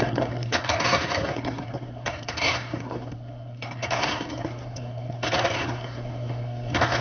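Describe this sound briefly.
Hinged steel belt parts conveyor running with a steady low hum while small metal cup-shaped parts clink and clatter against the steel belt cleats and hopper.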